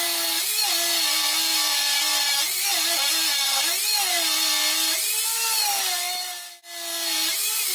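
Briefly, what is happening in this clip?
RIDGID abrasive chop saw cutting steel stock with its cut-off wheel: a steady grinding hiss over the motor's hum, whose pitch wavers and dips as the wheel is pressed into the metal. The sound breaks off abruptly a few times.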